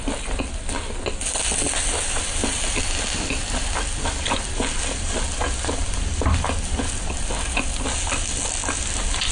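Marinated pork neck sizzling on a tabletop charcoal grill: a steady hiss that grows stronger about a second in, with many small crackling pops throughout.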